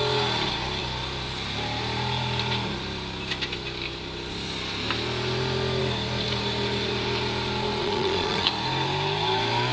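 Ferrari 430 Scuderia Spider 16M's V8 running at low revs as the car rolls past, its pitch holding and dipping with small throttle changes, then rising about nine seconds in as it pulls away.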